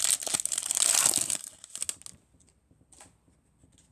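Foil trading-card pack being torn open and crinkled by hand, a loud dense crackle that stops about two seconds in, followed by a few faint clicks.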